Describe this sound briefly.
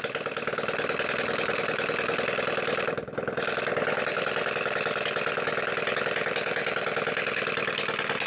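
Home-built 450cc two-cylinder engine made from Yamaha Scorpio parts, running on a stand with no exhaust pipes fitted.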